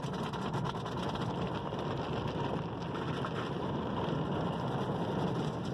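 Automatic car wash heard from inside the vehicle's cabin: water spray and cloth brush strips sweeping steadily over the windshield and body.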